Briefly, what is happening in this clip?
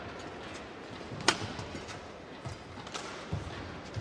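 Badminton rally on an indoor court.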